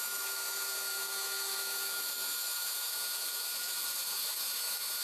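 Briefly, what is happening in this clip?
CNC router spindle running with a steady high whine while its bit mills a curved profile into a wooden trim board.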